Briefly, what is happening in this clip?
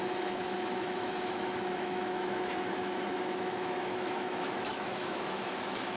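OMAC leather-belt edge-finishing line running: a steady whirring machine noise with a constant hum, as the strap feeds through the Shuttle unit's belt-driven rollers. A few faint clicks come through now and then.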